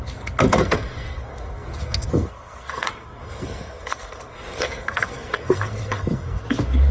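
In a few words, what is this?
cordless ratchet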